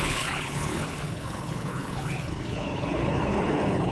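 Small motorcycle engines passing on a street over general traffic noise: one fades off early, and another grows louder as it approaches near the end.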